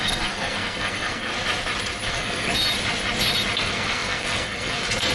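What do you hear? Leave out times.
Elastic ear-loop mask-making machine running: a steady mechanical hum and hiss with a faint steady tone, broken by irregular sharp clicks and clacks.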